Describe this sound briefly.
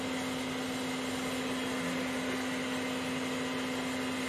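Old vacuum cleaner running as a blower, its exhaust hose pushing air into a large inflatable pool. It is a steady motor hum with one strong unchanging tone over a rush of air, with no change in speed.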